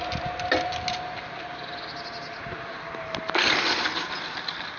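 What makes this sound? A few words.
tone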